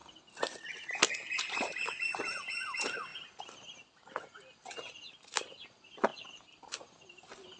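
A rooster crowing once, a long held call about half a second in, over the crunch of footsteps on dry leaf litter.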